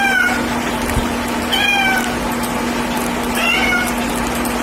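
Domestic cat meowing softly: three short, whining meows that fall in pitch, about two seconds apart, asking to be let out of a closed door. A faint steady hum runs underneath.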